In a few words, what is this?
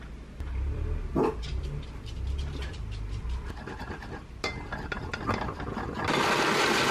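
granola pouring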